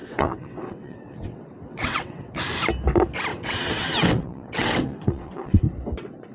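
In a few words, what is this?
power drill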